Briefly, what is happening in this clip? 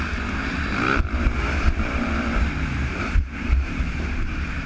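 Yamaha motocross bike's engine revving hard and changing pitch as it is raced over a dirt track, heard from the on-board camera with wind rumbling on the microphone.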